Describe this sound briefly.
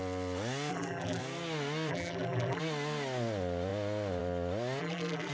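Two-stroke chainsaw mounted in a mini chainsaw mill, ripping a spruce log lengthwise into boards, its engine speed rising and falling as it works under load.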